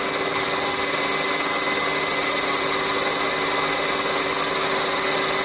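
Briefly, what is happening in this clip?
Steady mechanical whir and hiss of a running film projector, with a constant high tone over it.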